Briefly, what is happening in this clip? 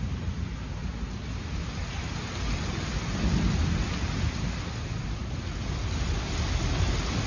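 Thunderstorm: steady rain falling on roofs with a low rumble of thunder underneath.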